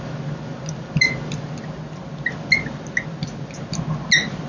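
Marker tip squeaking on a glass lightboard while writing a line of text: about five short, faint, high squeaks with light taps between them.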